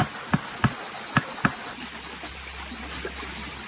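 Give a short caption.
Insects in the forest buzzing in a steady high-pitched drone.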